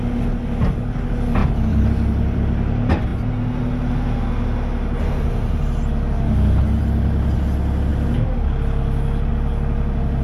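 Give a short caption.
Kubota KX040 mini excavator's diesel engine running steadily under hydraulic load while the bucket grubs out stumps and palmetto roots, its low rumble swelling and easing as the hydraulics work.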